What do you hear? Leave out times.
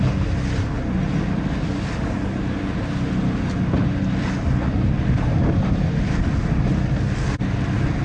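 Boat under way: a steady low engine hum under wind buffeting the microphone and water rushing and splashing at the bow.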